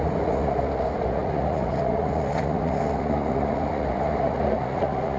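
GAZ-66 off-road truck's V8 engine running steadily under load as the truck wades through deep muddy water, with water churning around the wheels.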